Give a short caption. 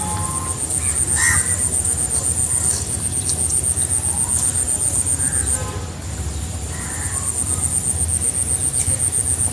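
Outdoor ambience.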